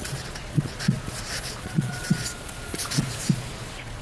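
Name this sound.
heartbeat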